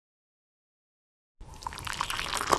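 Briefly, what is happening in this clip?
Dead silence.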